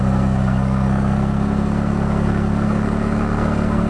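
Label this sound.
car engine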